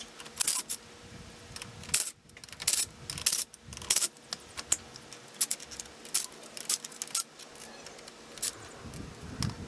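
Irregular metallic clinks and clicks of hand tools and loose hardware being handled while the wheel spacers on a G-wagen's hub are swapped.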